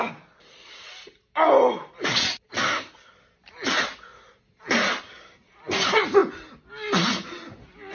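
A man coughing and gasping in about ten harsh, loud fits, roughly one a second, from the burn of a drink of pure wasabi powder mixed in water.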